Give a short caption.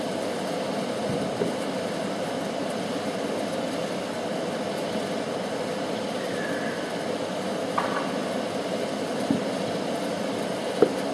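A few short, sharp distant fireworks bangs.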